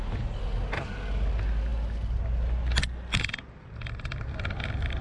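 Wind buffeting the microphone while riding a folding bicycle, a steady low rumble, with sharp clicks and knocks about a second in and around three seconds in. Near the end comes a quick run of light ticks.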